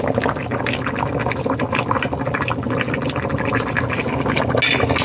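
A pot of black bean stew bubbling on the stove while a ladle scoops it and pours it into a bowl, with a steady crackle of small liquid sounds. A brief, sharper clatter comes near the end.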